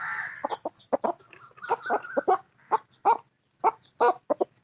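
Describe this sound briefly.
Chickens pecking grain off hard, bare ground close by.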